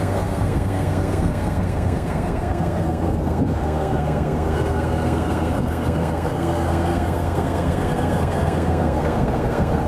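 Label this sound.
quad bike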